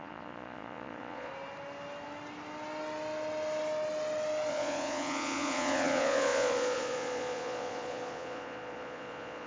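Electric RC model P-47's brushless motor and propeller whining as the plane makes a fast low pass. The pitch rises as it approaches, it is loudest about five to six seconds in, then the pitch drops as it goes by and fades away.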